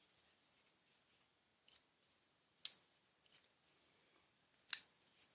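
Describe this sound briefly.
Böker Magnum folding knife being handled and opened: faint light ticks and rubbing.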